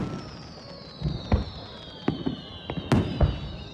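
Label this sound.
fireworks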